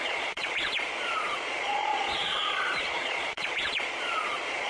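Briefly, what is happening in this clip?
A looped recording of birdsong: short chirps and calls over a steady high hiss.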